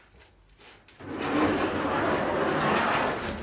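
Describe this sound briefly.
Up-and-over metal garage door being pulled down.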